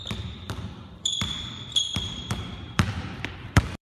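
Basketball dribbled hard and fast on a hardwood gym floor in an uneven rhythm, with sneakers squeaking sharply on the boards as the player cuts; the sound cuts off suddenly near the end.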